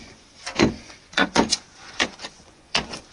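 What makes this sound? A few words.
knocks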